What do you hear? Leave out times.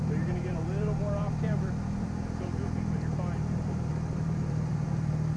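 Jeep engine idling steadily close by.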